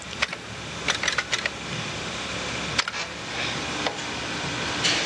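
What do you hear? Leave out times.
Keys clicking on the Fairlight CMI's alphanumeric terminal keyboard over a steady mechanical whirr and clatter from the floppy disk drive loading a sequence.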